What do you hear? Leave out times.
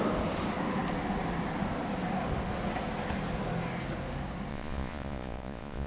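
Road traffic on a residential street: a car passing.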